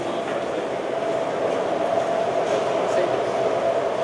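Steady hum and background noise.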